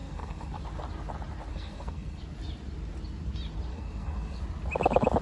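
Swan cygnet giving a few faint peeps, then a louder, rapidly pulsing trill about five seconds in that lasts about a second.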